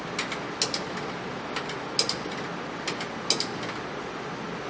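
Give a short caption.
Steady running hum of a powered-up Gildemeister CTX 400 Serie 2 CNC lathe.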